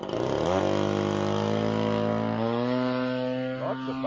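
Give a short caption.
Seagull Seafire's 26cc two-stroke gasoline engine ticking over low.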